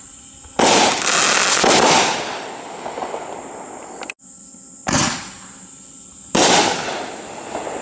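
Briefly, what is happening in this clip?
Reloadable aerial firework shells from a mortar tube, fired one at a time, about five in all. Each one goes as a launch bang.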